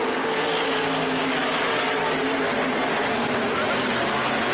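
A field of winged sportsman sprint cars racing, their engines running at speed together. Several engine tones overlap and waver a little at a steady level.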